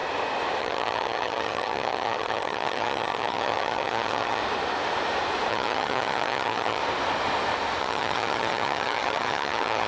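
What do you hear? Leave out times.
Freight train of empty timber stake wagons rolling past: a steady rolling noise of steel wheels on rail.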